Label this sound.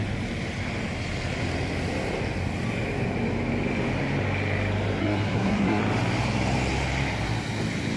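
traffic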